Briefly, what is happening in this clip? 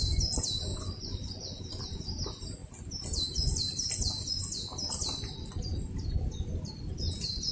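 Songbirds singing faint, high, thin notes in rapid repeated phrases, almost without pause, over an uneven low rumble.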